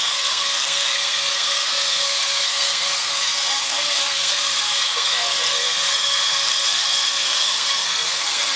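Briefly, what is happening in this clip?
Sawmill band saw running steadily: a continuous hiss with a steady high whine.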